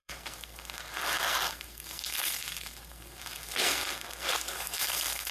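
Sand pouring from a plastic bucket onto cardboard and roller chains, a gritty hiss with a few sharp crunchy knocks.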